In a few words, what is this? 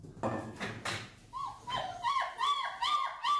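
puppy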